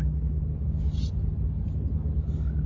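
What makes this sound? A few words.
rumble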